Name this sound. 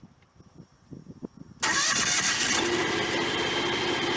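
tractor engine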